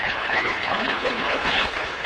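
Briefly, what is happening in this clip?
Studio audience applauding steadily.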